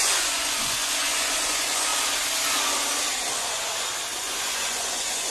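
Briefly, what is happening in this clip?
Parkside PAAP 12 C3 polisher running at its lowest speed, a steady whirring hiss as its foam pad rubs leather cleaner into a faux-leather chair back.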